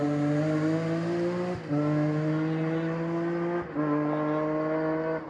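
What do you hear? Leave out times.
BMW rally car taking a hairpin at race speed.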